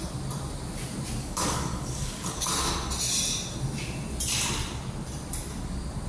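Metal window grill being pulled across a window frame: a string of metal clicks and light scrapes, the loudest about two and a half seconds in, over a steady low hum.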